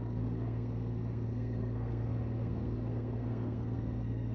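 Boat engine running steadily, a constant low drone that does not change.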